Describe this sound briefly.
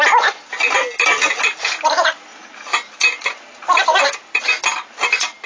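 Metal pipe fittings clinking and scraping in short, irregular bursts as an air filter-regulator unit is turned by hand onto a threaded fitting on a compressor tank.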